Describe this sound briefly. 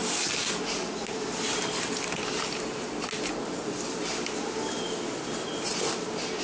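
Plastic shipping bags full of water being handled and set down in a plastic tub.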